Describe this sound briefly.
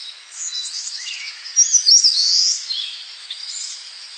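Small songbirds chirping and trilling in quick, high-pitched phrases, with a few louder calls standing out.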